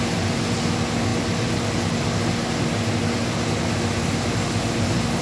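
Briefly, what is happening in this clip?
Steady mechanical drone of running shop equipment: an even rushing hiss with a constant low hum under it, unchanging throughout.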